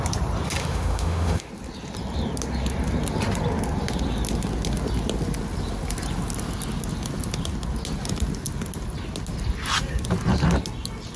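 Wood fire crackling under a barbecue grill: irregular sharp snaps and pops from burning sticks.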